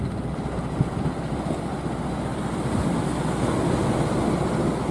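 Surf and wind on the microphone, with the engine of a motorised outrigger fishing boat running steadily underneath.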